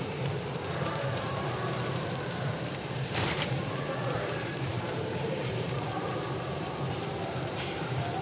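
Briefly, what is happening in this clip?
Meat sizzling steadily on a tabletop Korean barbecue grill, with a low hum underneath.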